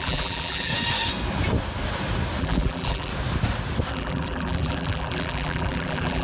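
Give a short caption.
Freight train of railway tank cars rolling past: a steady rumble with wheel clicks over rail joints.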